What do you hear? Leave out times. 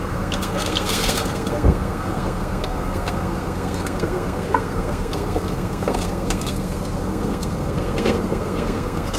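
Close-up chewing and crunching of crispy fried chicken.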